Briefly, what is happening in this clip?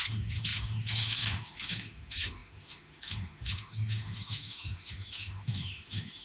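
Crumpled plastic wrapping being crinkled in gloved hands and pressed onto wet spray paint: dense crackling in three longer bursts, with scattered clicks and rustles in between.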